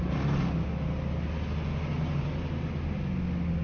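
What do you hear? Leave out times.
A car engine running under way, heard from inside the cabin.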